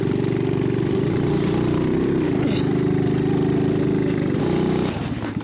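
Coolster GK-6125A mini jeep's small single-cylinder engine running on steady throttle, labouring up a snowy slope while being pushed. Its pitch wavers slightly, and it dips and fades near the end before picking up again.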